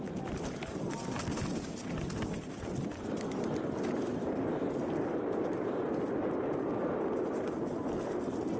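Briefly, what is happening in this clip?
Mountain bike (a Giant Trance) riding fast down a leaf-covered dirt trail.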